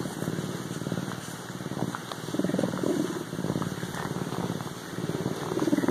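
Bobcat purring steadily. The purr swells louder about every three seconds.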